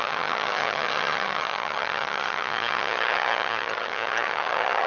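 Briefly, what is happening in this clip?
Airbus A350-941's Rolls-Royce Trent XWB turbofans running at taxi power as the airliner rolls along the taxiway.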